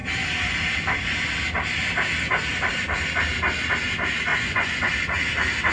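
Sound decoder in a model GWR pannier tank steam locomotive playing steam sounds. A hiss starts suddenly just after the start, and then steady exhaust chuffs come about three a second.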